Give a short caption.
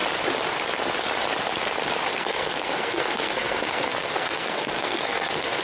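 Steady rain: a dense, even hiss dotted with the ticks of single drops.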